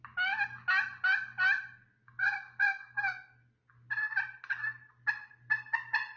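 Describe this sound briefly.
Turkey friction pot call scraped with a turned wooden striker, giving hen-turkey yelps.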